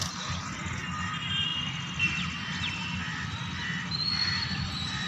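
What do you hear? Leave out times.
Rubber-powered foam model plane's plastic propeller spinning up as the plane is hand-launched.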